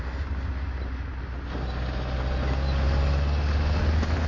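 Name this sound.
car engine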